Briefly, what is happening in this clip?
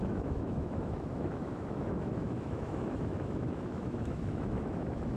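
Heavy ocean surf breaking and washing up the shore, a steady low rush, with wind buffeting the microphone.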